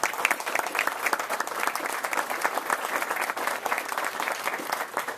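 An audience applauding, a dense patter of many hands clapping that starts just before and fades away right at the end.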